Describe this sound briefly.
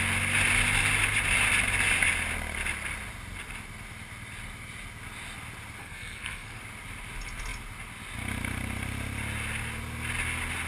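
BMW R1200GS flat-twin engine pulling the motorcycle along at road speed, with wind rushing over the camera.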